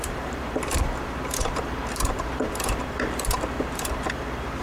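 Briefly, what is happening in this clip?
Light metallic clicks and clinks of a homemade case-splitter puller and socket being worked on a Suzuki TC125 engine crankcase as its halves are split apart.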